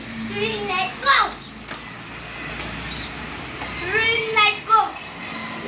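Young children calling out in high voices, several short calls in a row with a steady low hum underneath.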